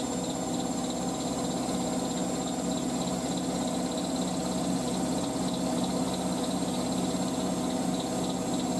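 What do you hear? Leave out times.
Hotpoint 9530W washing machine spinning a load of towels at speed, a steady motor whine with the cabinet vibrating on worn shock absorbers.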